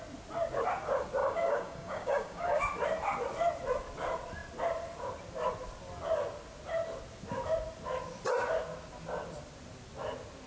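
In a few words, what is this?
dog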